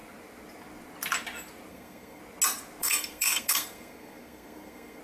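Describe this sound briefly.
Metal spoon clinking against a small ceramic bowl and a stainless steel pot while scraping soybean paste and salted shrimp out into the water.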